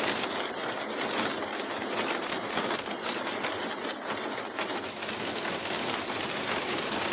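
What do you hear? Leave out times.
Heavy storm downpour with hail: a dense, steady rush of rain and fine rapid pattering of drops and hailstones on tiled roofs.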